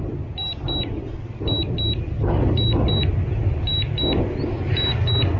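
A drone remote controller beeping in short high pairs, about one double beep a second, the alert it gives while the drone is returning home. Underneath runs a steady low rumble.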